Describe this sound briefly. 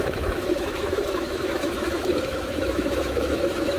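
Water pouring steadily into a small ditch, churning the pool's surface into foam: an even, continuous rushing.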